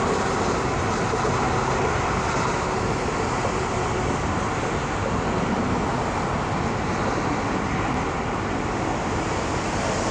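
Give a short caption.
Steady road traffic noise from cars and trucks on a busy multi-lane highway, a continuous hum that swells and eases a little.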